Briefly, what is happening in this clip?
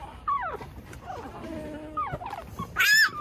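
Pekingese puppy whining.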